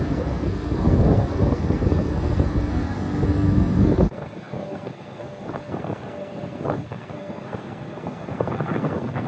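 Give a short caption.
Outdoor axial fans of a Temperzone OPA 550 rooftop package unit running and speeding up as their 0–10 V control signal climbs in heating mode.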